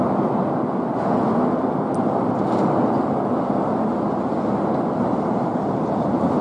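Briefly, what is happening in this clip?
Steady outdoor background rumble with no distinct events, as from distant city traffic.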